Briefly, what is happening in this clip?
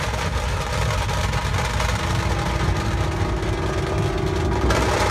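Heavy vehicle engine running at low speed, a steady low rumble.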